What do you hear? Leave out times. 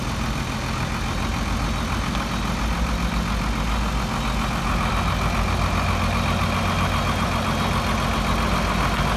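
Sinotruk HOWO heavy truck's diesel engine running steadily, growing louder as the truck draws near.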